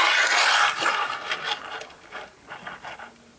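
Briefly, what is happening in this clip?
Fingerboard tricks on a tabletop: sharp clacks as the small deck and trucks pop and land on the table and a stacked-board ledge, with short stretches of the wheels rolling and the trucks scraping in between.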